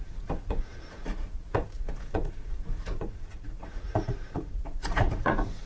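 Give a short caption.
Loose glued wooden joints of an antique chair frame being wiggled and pulled apart by hand, the old glue giving way: irregular wooden knocks, clicks and creaks.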